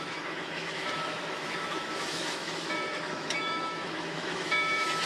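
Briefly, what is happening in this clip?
Narrow-gauge passenger coaches rolling past on the rails.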